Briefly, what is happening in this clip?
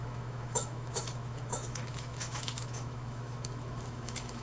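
Basketball trading cards being flipped through by hand.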